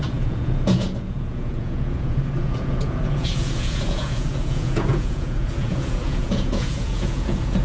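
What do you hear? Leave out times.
Steady whirring and hiss of a roast-duck kitchen, broken into several short cuts.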